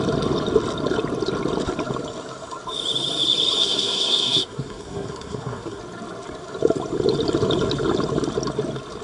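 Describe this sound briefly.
Scuba diver breathing through a regulator.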